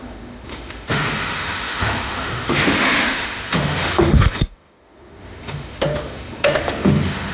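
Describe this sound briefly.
Tube filling and sealing machine cycling.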